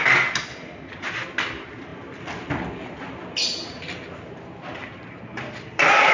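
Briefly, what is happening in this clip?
Handling noise from a plastic-wrapped PVC door panel being shifted and moved.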